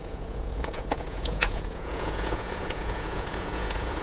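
Butter-basted chicken on a wire grill rack over an open gas flame, sizzling and crackling as the butter drips into the fire, with a few sharp pops.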